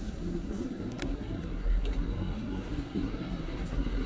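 Steady low rumble of a moving public-transport vehicle, heard from inside the passenger cabin, with one sharp click a little over a second in.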